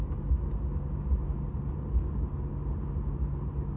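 Cabin noise of a Boeing 737-900ER taxiing to the gate after landing: a steady low rumble from its CFM56-7B engines at taxi power and the rolling gear, with a constant hum.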